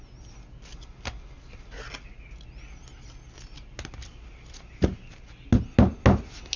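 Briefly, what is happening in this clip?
Rigid plastic top-loader card holders handled and stacked, giving faint scattered clicks.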